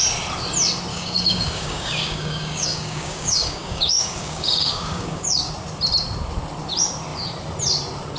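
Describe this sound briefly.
Male reed bunting singing.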